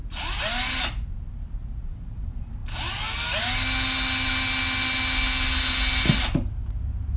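Craftsman cordless drill running twice: a short burst of under a second, then a longer run of about three and a half seconds. Each time the motor winds up in pitch and then holds a steady whine, and the long run winds down at the end.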